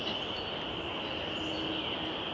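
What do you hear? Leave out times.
Frogs calling in a dense spring chorus, a steady high trill.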